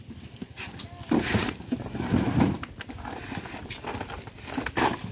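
Plastic crates knocking and thudding as they are stacked onto a truck bed: one loud knock about a second in, two more close together a second later, and another near the end.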